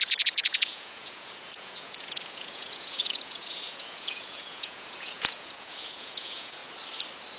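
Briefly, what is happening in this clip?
Sooty-headed bulbul decoy bird calling.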